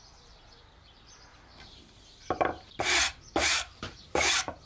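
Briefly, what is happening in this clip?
Hand brush scrubbing the charred surface of a pine board, brushing away the loose char in the shou sugi ban finish.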